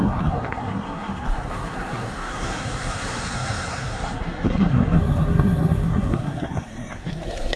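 Underwater gurgling and bubbling from scuba exhaust bubbles over a low rumble, rising louder near the end.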